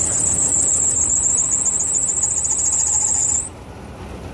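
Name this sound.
car engine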